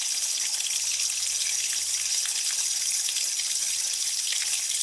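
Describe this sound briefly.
Small waterfall splashing into a shallow pool and brook: a steady rush of falling water with trickling. A cicada's steady high-pitched drone runs over it.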